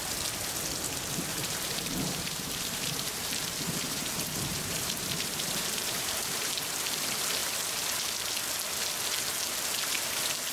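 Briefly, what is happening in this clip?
Heavy rain pouring steadily, with thunder rumbling on and off.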